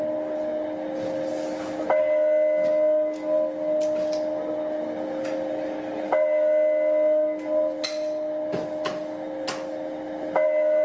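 Church bell tolling, played through a high-output speaker built into a 1/64 scale model church: three strokes about four seconds apart, each ringing on into the next, with light clicks in between.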